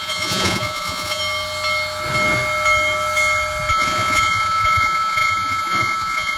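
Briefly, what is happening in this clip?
Union Pacific Big Boy 4014, a 4-8-8-4 articulated steam locomotive, working along steadily.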